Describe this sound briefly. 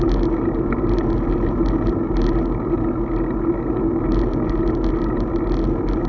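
Steady riding noise from a two-wheeler moving through city streets: a constant hum with many small rattles and clicks throughout.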